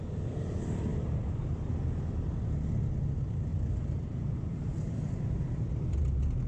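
Road traffic and wind rushing over the microphone of a moving bicycle, with a jeepney running close alongside; the low engine and road rumble grows heavier near the end.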